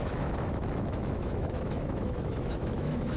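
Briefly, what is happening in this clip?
Ford Ranger race truck's LS3 V8 race engine running hard, heard from inside the cab, its pitch climbing several times, over a loud steady rush of road noise on rough desert dirt.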